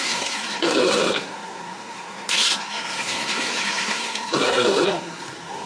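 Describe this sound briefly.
Automatic vertical granule packing machine running through its bagging cycle, packing snack chips.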